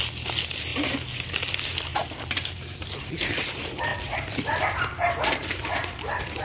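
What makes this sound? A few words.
dog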